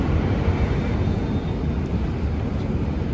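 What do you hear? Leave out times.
Steady low rumble of outdoor city traffic ambience.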